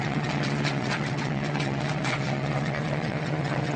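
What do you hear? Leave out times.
Rock crusher running with a continuous din of crunching and knocking as stone is broken.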